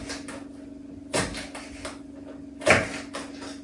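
Knife cutting red pepper on a wooden cutting board: three sharper knocks of the blade on the board about a second and a half apart, with lighter taps between them.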